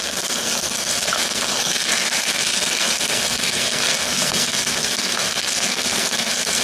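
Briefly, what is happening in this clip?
Food sizzling in oil in a cast-iron skillet set on a campfire, a steady hiss with a few sharp clicks.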